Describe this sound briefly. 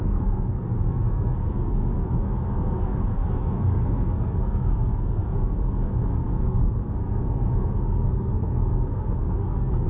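Steady low rumble of a car driving at road speed, heard from inside the cabin: engine and tyre noise on a dual carriageway.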